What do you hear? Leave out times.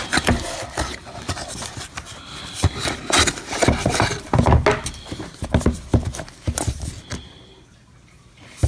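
A knife blade cutting through the tape of a cardboard shipping box, and the box being pried open and handled.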